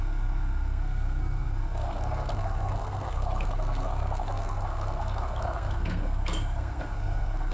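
Water in a saucepan bubbling on the stove as it comes to the boil, the fizzing bubbling setting in about one and a half seconds in over a steady low hum. Two sharp clicks come near the end.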